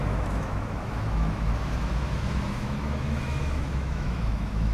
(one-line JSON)
{"title": "Blvd. Mariano Escobedo Ote., León Moderno, León, Gto., Mexico - Tráfico en Mariano Escobedo en el primer día de fase 3 de COVID-19.", "date": "2020-04-21 14:07:00", "description": "Traffic in Mariano Escobedo on the first day of phase 3 of COVID-19.\nThis is a boulevard with a lot of traffic. Although there are several vehicles passing in this quarantine, the difference in vehicle flow is very noticeable.\n(I stopped to record while going for some medicine.)\nI made this recording on April 21st, 2020, at 2:07 p.m.\nI used a Tascam DR-05X with its built-in microphones and a Tascam WS-11 windshield.\nOriginal Recording:\nType: Stereo\nEste es un bulevar con mucho tráfico. Aunque sí hay varios vehículos pasando en esta cuarentena, sí se nota mucho la diferencia de flujo vehicular.\n(Me detuve a grabar al ir por unas medicinas.)\nEsta grabación la hice el 21 de abril 2020 a las 14:07 horas.", "latitude": "21.11", "longitude": "-101.67", "altitude": "1794", "timezone": "America/Mexico_City"}